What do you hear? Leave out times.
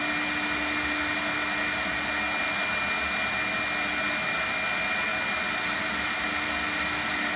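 Alfa CNC woodworking machine running its cutting head with the dust extraction on: a loud, steady machine noise with a thin high whine.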